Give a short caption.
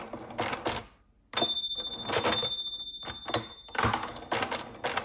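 Pilot P-3 pinwheel mechanical calculator cranked through a long division: rapid ratcheting clicks from the crank and pinwheels.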